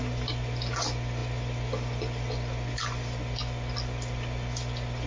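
A person chewing pizza close to the microphone: faint, scattered wet mouth clicks and lip smacks, over a steady low hum.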